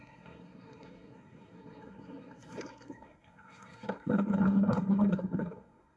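Water running down a stainless steel sink drain, trickling faintly at first, with a sharp tap about two and a half seconds in. The drain then gurgles loudly for about a second and a half as the last of the water goes down with air.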